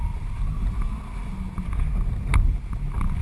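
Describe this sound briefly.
Wind buffeting a GoPro mounted on the strut of a flying kitesurfing kite: a steady low rumble with a faint wavering whistle and a few sharp snaps.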